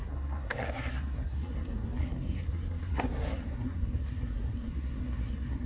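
Wind buffeting the microphone in a steady low rumble, under a constant low hum. Three short, brief sounds stand out, about a second in, about three seconds in and at the very end.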